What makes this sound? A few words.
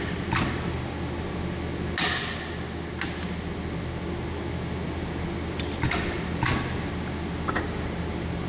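taping machine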